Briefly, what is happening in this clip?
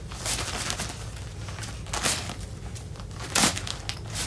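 Plastic packaging crinkling and rustling in scattered crackles as a memory foam travel pillow is handled and pulled out of its wrapping.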